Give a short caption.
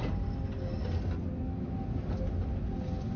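Volvo 220E excavator running steadily under work, its engine rumble overlaid by a steady hydraulic whine and frequent sharp metallic clanks.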